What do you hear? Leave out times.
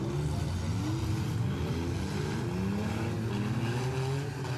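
Engines of several compact demolition-derby cars revving at once, their pitch rising and falling again and again as the cars accelerate and back up in the arena.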